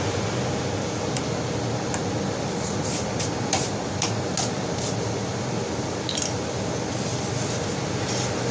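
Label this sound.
tyre tread picking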